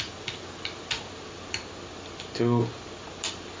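Hex keys ticking lightly against the mount's metal bolts as the screws are tightened, a handful of faint, scattered clicks.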